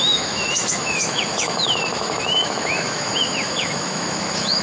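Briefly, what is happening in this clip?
Forest insects keeping up a steady, high-pitched drone on several pitches. Short bird calls, mostly quick curving, falling notes, come in scattered runs over it.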